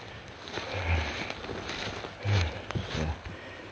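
Footsteps in dry leaf litter on a forest floor, faint irregular rustles and crunches, with a short quiet spoken "yeah" a little past halfway.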